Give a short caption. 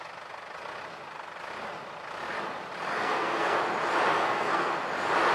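A car engine is started with the key.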